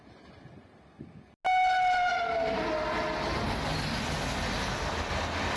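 A train's rolling wheel noise, then after a sudden cut a loud train horn blast whose pitch sags slightly over about a second and a half, fading into the steady rumble of an approaching train.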